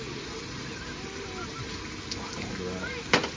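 Food frying in a steel pot, a steady sizzling hiss, with one sharp click about three seconds in.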